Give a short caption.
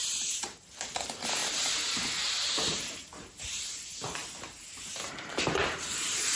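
Cloth rubbing hard on a quartz worktop in quick back-and-forth scrubbing strokes, in runs broken by short pauses.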